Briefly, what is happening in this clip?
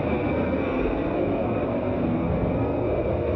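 Military jet engines running: a steady, loud roar with a high-pitched whine riding on top.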